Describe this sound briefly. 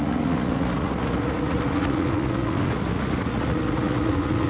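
A racing engine heard on board at speed, its pitch rising and falling as it revs up and down through the corners.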